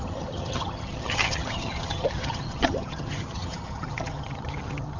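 Water splashing and dripping as a landing net holding a catfish is drawn in and lifted from the pond, with a few short sharp splashes, the strongest about a second and a half and about three seconds in, over a steady low rumble.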